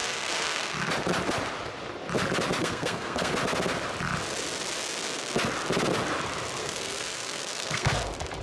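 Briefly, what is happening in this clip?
Fireworks going off in quick succession.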